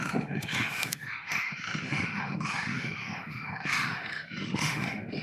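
A huge flock of demoiselle cranes calling together: a continuous din of many overlapping calls.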